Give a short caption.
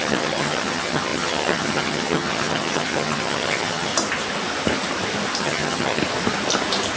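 Steady rain falling on a camping shelter.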